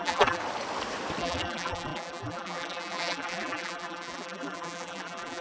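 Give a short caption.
Spring ice drift on a river: broken ice floes carried along on flowing water, a steady wash with a few scattered clinks and knocks of ice.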